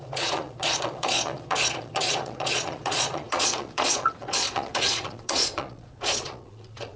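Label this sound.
ratchet wrench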